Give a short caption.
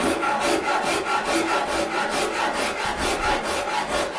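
Saw rasp cutting a wooden guitar neck in rapid, continuous back-and-forth strokes, shaving a corner off to form a facet while carving the back of the neck.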